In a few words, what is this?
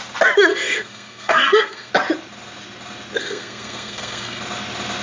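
person coughing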